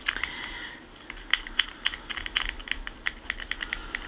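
Wooden stir stick clicking and scraping against the inside of a small plastic cup while mixing acrylic paint with fabric painting medium. The clicks are quick and light, about three or four a second.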